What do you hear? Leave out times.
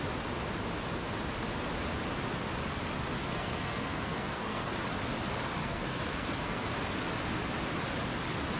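Fast-flowing mountain river water rushing: a loud, steady, unbroken wash of noise that stays level throughout.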